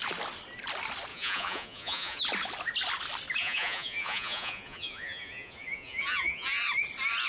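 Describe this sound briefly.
Birds chirping and twittering: many short quick calls.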